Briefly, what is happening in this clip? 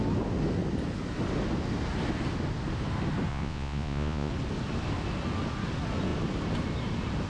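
Wind buffeting the microphone in a steady low rumble, with surf washing on the beach underneath.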